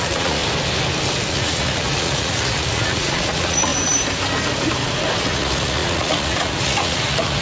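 Busy street-market ambience: a steady low rumble under background chatter, with a few light clicks in the last seconds.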